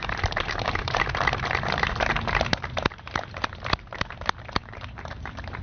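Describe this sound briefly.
Crowd applauding.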